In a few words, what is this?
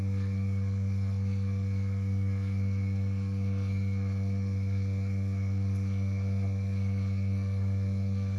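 machine hum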